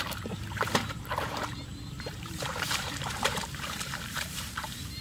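Water splashing and sloshing in irregular bursts over a steady low rush of water.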